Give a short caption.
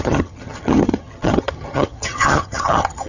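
Carbonated ice being bitten and chewed: a dense, irregular run of crisp crunches that keeps up throughout.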